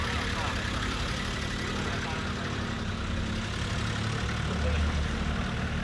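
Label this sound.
SUV engine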